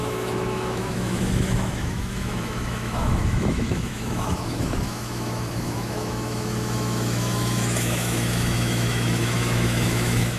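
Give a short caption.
Steady engine hum from the pressure-washing equipment, with the hiss of water spraying onto clay roof tiles.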